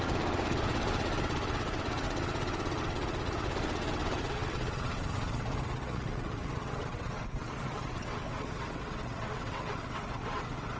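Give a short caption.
Wheel Horse garden tractor engine running steadily and loud under load as the tractor crawls over rough trail.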